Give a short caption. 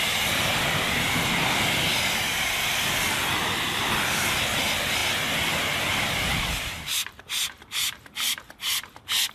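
Pressure washer jet spraying water onto a car's bodywork to rinse off snow foam, a steady loud hiss.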